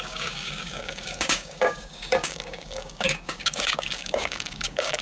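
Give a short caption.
Camp cooking in a pot: clicks and clinks of a utensil working the curry.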